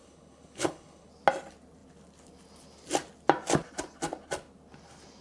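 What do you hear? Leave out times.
Chef's knife chopping fresh herbs on a wooden cutting board: two separate strikes.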